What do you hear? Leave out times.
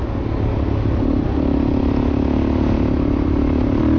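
Dual-sport motorcycle engine running under way on a gravel road.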